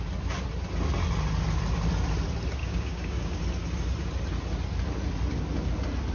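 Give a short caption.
Long-tail boat engine, an unenclosed car engine driving a long propeller shaft, running under way.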